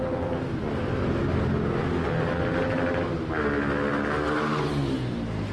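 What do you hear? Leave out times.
Street traffic noise.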